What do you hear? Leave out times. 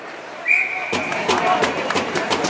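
Ice hockey rink sounds: players' and spectators' voices calling out, with hockey sticks and skates clacking and knocking on the ice.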